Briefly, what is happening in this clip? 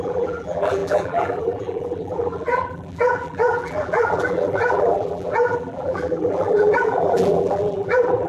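Shelter dogs barking continuously, with yips mixed in, the barks overlapping without a break.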